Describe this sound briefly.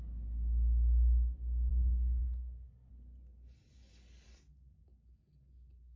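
Close-miked eating of ramen noodles.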